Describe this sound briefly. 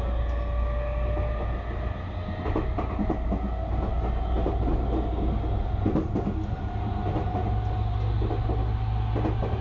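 Tokyu 5000 series electric train heard from inside the car.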